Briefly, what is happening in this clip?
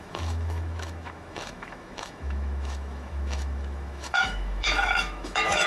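A person eating ramyeon noodles: soft chewing.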